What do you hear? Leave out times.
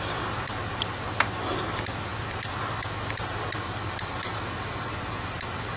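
Sharp, irregular clicks of typing on an iPod Touch's on-screen keyboard, about twenty taps in quick runs with short pauses between them.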